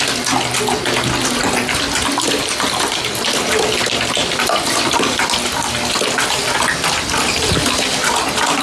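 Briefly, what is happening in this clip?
Two pit bull puppies eating wet, milky food from steel bowls: a continuous run of quick wet lapping, slurping and smacking sounds.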